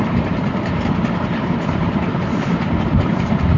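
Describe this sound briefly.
Steady low room hum.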